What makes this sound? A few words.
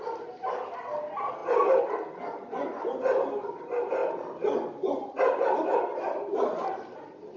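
dog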